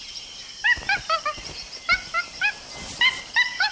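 White-faced capuchin monkey calling: a series of short, high squeaky chirps in small clusters that start about a second in.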